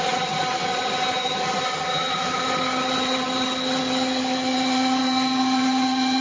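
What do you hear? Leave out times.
AiResearch Garrett GTP70-9 turboshaft engine (a KC-135 auxiliary power unit) running, a loud turbine whine over a rushing noise, its pitch climbing slowly and steadily.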